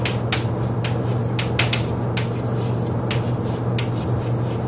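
Chalk tapping and scraping on a blackboard as a word is written: about ten sharp, irregular clicks, most of them in the first two seconds, over a steady low hum.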